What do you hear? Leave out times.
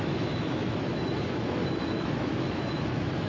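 Steady on-road noise from riding a motorbike in dense scooter traffic: the bike's own engine hum and road noise mixed with the many motorbikes around it.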